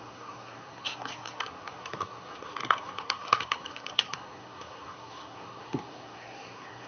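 Spoon scraping and clicking against a bowl and a clear plastic pint container as soft homemade ice cream is spooned in: a quick flurry of sharp clicks and scrapes for a few seconds, then a single knock near the end.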